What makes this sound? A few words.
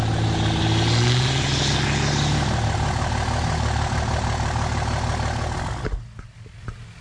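diesel pickup truck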